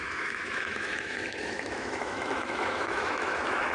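Applause from House members in the chamber: many hands clapping in a dense, steady patter that grows slightly louder as it goes.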